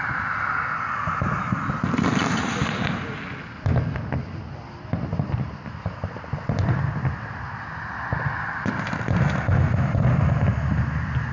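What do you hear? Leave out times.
Aerial fireworks shells bursting at a distance.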